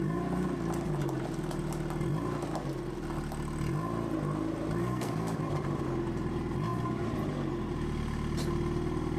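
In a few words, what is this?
car engine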